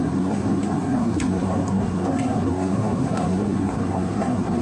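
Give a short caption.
Fingers mixing rice and fish curry on a steel plate.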